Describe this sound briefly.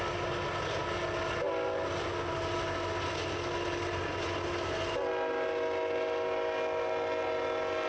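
Diesel locomotive air horn sounding four blasts (long, long, short, long), the grade-crossing signal, over the steady rumble of a passing freight train.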